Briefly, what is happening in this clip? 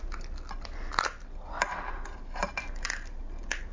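Raw crab's shell cracking and crunching as it is pried apart by hand and the top shell pulled off the body: a close, irregular run of sharp clicks and snaps.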